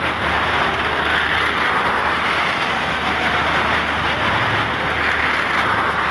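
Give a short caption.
Cars driving round and round the vertical wooden wall of a well-of-death drum.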